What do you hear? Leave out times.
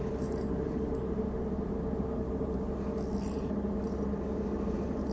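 A steady low mechanical hum, with a few short bursts of high scraping and rubbing from hands working a spinning reel and its line.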